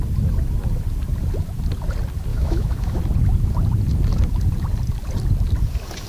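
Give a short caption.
Wind rumbling unevenly on the microphone, with small water sounds lapping and splashing against a boat's hull.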